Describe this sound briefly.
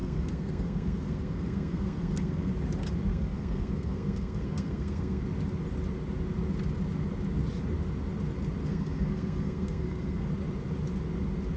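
Steady low rumble and hum of cabin noise in an Airbus A319-131 taxiing on its idling IAE V2500 engines, with a faint steady tone above the rumble.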